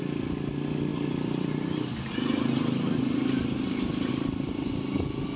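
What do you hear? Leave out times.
Small motorcycle engine running steadily while riding, heard from on the bike, with a rush of air and road noise.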